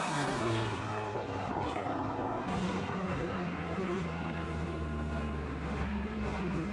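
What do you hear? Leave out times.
Modified cars revving hard and spinning their tyres in burnouts and launches, one after another, with tyre squeal.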